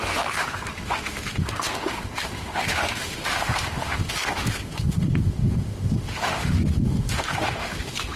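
Hands sloshing and scooping in shallow muddy water, with wet mud squelching: irregular splashes of groping for fish by hand.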